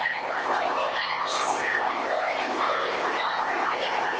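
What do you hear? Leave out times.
Crowd chatter: many people talking at once, a continuous din of overlapping voices with no single speaker standing out.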